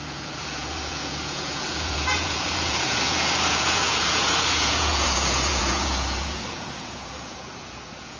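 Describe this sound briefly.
A 2003 Blue Bird International 3800 school bus approaching and driving past.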